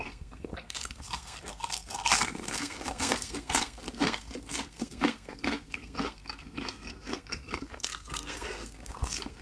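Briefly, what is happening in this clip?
Close-miked chewing of crunchy fried food: a dense, irregular run of crisp crackles.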